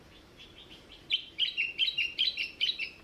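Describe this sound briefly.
Common bulbul singing.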